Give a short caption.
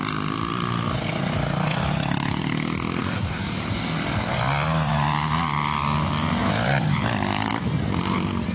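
150 cc class motocross dirt bikes racing past, their engines revving up and down in repeated rising and falling passes, with people's voices mixed in.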